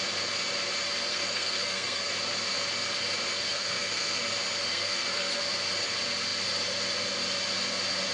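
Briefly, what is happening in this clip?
Electric juicer-blender motor running steadily under load, blending cream into a mango and milk mixture.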